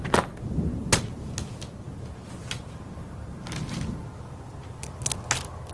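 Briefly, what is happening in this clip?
Irregular light clicks and clacks of small hard objects being handled and set down in an open case, about ten over the span.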